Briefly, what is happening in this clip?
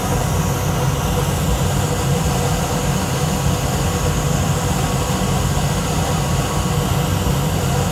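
Steady blowing and fan whir from a bench hot-air rework station and a fume extractor running while a chip is desoldered.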